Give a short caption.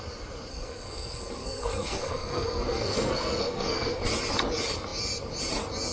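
Bicycle rolling downhill on rough asphalt: tyre rumble and wind on the handlebar microphone, with a faint steady whine.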